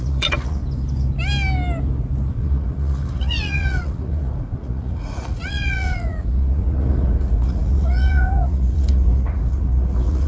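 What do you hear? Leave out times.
A cat in a pet carrier meowing over and over.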